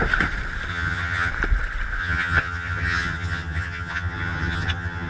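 Wind on the microphone and choppy sea water lapping and splashing around a camera held at the water's surface, with a steady hiss and scattered small splashes.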